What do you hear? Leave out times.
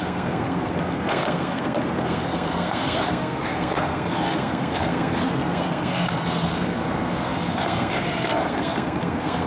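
Radio-controlled monster truck driving over grass and jumping ramps: a steady rough whirr of its motor and drivetrain with tyres scuffing, broken by scattered knocks and clatters as it lands and bounces.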